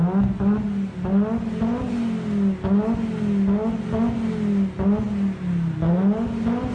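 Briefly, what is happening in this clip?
Audi five-cylinder 20-valve turbocharged engine heard at the exhaust.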